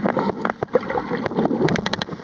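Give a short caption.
Water gurgling and sloshing around an underwater camera moving over the seabed, in uneven surges, with scattered sharp clicks throughout.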